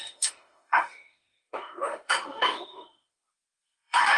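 Cleaver chopping cooked offal on a plastic cutting board: two sharp chops, a single knock, then a quick cluster of chops, and a louder, longer burst near the end.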